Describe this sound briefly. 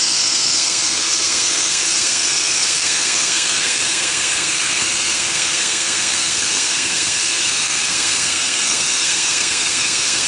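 Machine-mounted cutting torch hissing steadily as it cuts through steel plate.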